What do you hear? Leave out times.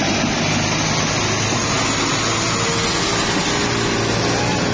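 Mitsubishi light truck's diesel engine running steadily under load as it climbs a slippery mud slope, its chain-wrapped rear wheels churning through the mud.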